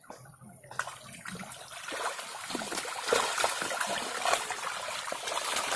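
Live fish thrashing and splashing in the shallow water of a net that is being drawn in, a crowded patter of splashes and slaps that gets louder and busier about one and a half seconds in.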